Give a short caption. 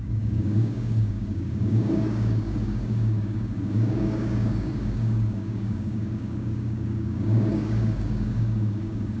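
Ford Mustang GT's 4.6 L two-valve V8 with long tube headers idling, blipped several times with light revs that rise and fall quickly in pitch. The revs bring a faint turbo-like sound from the headers.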